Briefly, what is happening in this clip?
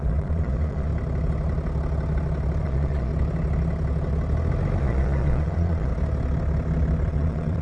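BMW 730d's six-cylinder diesel engine idling steadily while the car creeps slowly out of its parking space and back in under remote control parking.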